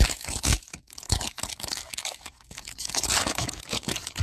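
Panini Playoff football trading card pack being torn open by hand, its wrapper ripping and crinkling in a dense run of crackles.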